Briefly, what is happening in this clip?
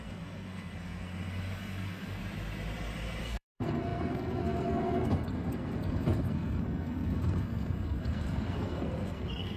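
Road and engine noise of a moving car in traffic, heard from inside the cabin.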